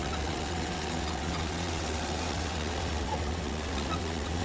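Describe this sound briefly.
Land Rover driving off-road, its engine running with a steady low drone and occasional knocks from the body.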